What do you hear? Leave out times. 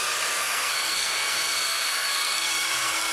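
Handheld belt sander running steadily with a high whine, its coarse belt sanding across the surface of a glued-up maple board.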